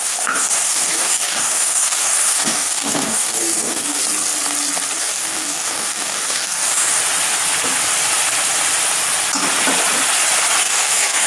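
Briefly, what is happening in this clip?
Sliced onions going into hot oil in a wok.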